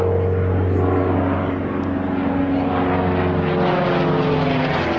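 Propeller airplane flying overhead, its engine drone steady and slowly falling in pitch as it passes.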